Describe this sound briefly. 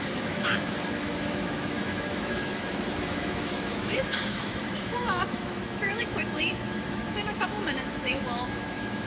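Steady hum of iron-foundry machinery with several held tones.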